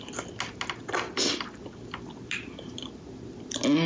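Close-miked mouth sounds of a person eating: chewing with scattered wet smacks and clicks, the loudest about one and a half seconds in. Near the end comes a short voiced sound with no words.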